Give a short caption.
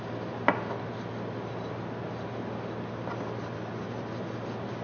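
Steel wool scrubbing the steel handles of old pliers, a faint steady rubbing.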